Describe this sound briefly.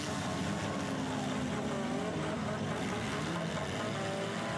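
Engines of several compact demolition-derby cars revving and running hard together, their pitches rising and falling as they accelerate, back up and ram each other.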